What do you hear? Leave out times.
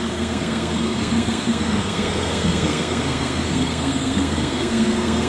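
Weiler Omni V220 industrial meat grinder running empty, its stainless steel auger turning in the hopper. The drive motors and gearbox make a steady hum.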